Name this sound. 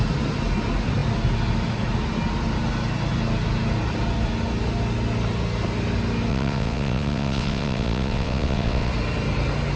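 engine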